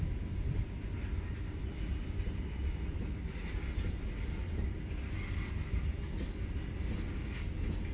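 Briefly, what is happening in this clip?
Coal-laden BOXNHL open freight wagons rolling past.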